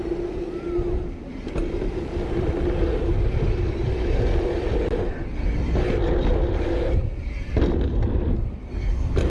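Mountain bike riding a dirt-jump line: tyres rolling on packed dirt and wind on the microphone, with the rear freehub buzzing steadily while coasting, cutting out briefly a few times.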